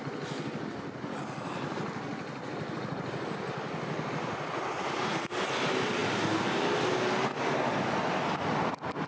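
Street traffic: vehicles passing, the noise growing louder about halfway through as a vehicle's engine hum comes close.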